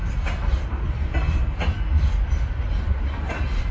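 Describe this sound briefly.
Freight train of open-top gondola wagons rolling past, its wheels clacking over a rail joint with a steady low rumble beneath.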